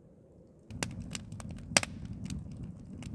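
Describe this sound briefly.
Wood fire in a metal fire pit crackling, with many sharp pops over the low rush of the flames.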